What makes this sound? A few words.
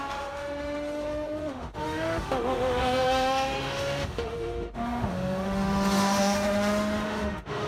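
race car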